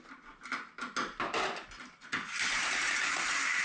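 Vertical window blinds being pulled open by their cord: plastic slats clicking and clattering as they turn, then, about two and a half seconds in, a steady rattling rush as the slats slide together along the headrail.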